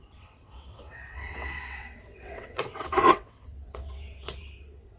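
Thin aluminium drink-can sheet crinkling and clicking as it is handled and pressed together for gluing. The sharpest crinkles come in a quick cluster about three seconds in, with a couple of single clicks after.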